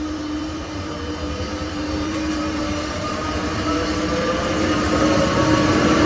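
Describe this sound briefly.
Electric locomotive ES499.1001 (class 362.001) approaching with a train and growing steadily louder. Its whine rises slowly in pitch over a steady hum.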